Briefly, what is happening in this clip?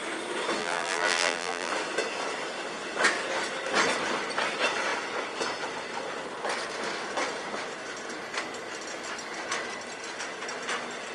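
Freight train of flatcars carrying carnival trailers rolling past, steel wheels clacking and clicking irregularly on the rails over a steady rumble.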